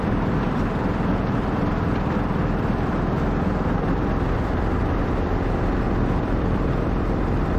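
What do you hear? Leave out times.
Miniature ride-on replica of a Class 91 InterCity locomotive running steadily along the track: a constant low drone with rumbling running noise, no change in speed.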